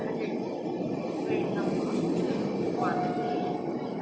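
Passenger train coaches rolling past at speed close by: a steady, dense rumble and rattle of wheels on the track.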